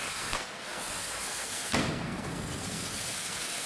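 Spark-spraying fireworks hissing steadily, with two sharp bangs, the louder one a little before the midpoint.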